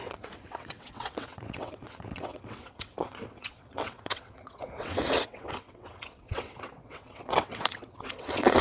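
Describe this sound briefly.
People eating at close range: chewing and crunching crisp food, with many sharp little clicks throughout.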